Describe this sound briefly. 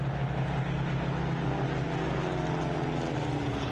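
Piston-engined WWII fighters, a Hawker Hurricane among them, flying low passes with a steady engine drone.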